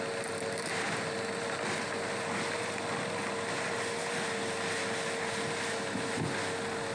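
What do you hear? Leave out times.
Steady machine hum with a constant droning tone, broken by irregular clicks and short rustles.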